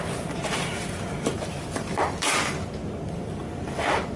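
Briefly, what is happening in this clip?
Rustling of fabric and webbing as a person puts on and adjusts a military uniform and load-bearing vest.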